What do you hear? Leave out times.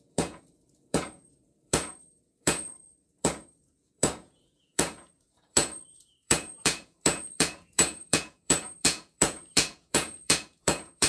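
Hand hammer striking red-hot breaker-chisel steel on a small anvil.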